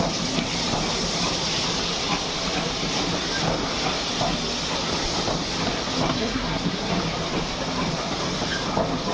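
Steam tank locomotive hauling a train of coaches slowly away, with a steady hiss of steam over the low rumble of the coaches' wheels on the track.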